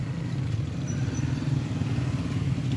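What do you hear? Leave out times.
Small motorcycle engine running steadily at low speed.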